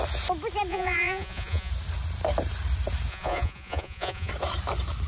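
Metal ladle stirring and scraping tomatoes and onions frying in an iron kadai over a wood fire: oily sizzling with repeated sharp scrapes and knocks of the ladle on the pan. A brief wavering pitched call sounds about a second in.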